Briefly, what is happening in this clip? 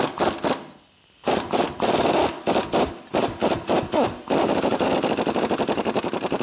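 Ingersoll Rand Titanium air impact wrench hammering on an 18 mm upper control arm bolt: several short bursts.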